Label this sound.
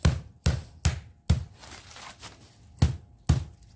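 hammer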